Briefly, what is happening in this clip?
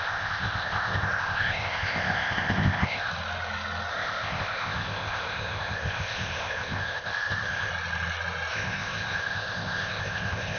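Sonalika DI-50 RX tractor's diesel engine running steadily under load as it pulls a rotavator through the soil.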